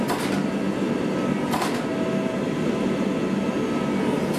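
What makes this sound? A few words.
hammer and forge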